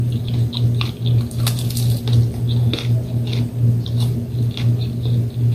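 Close-miked chewing of food, with many short mouth clicks, over a steady low hum.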